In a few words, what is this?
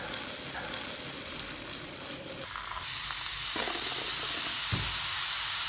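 pouring liquid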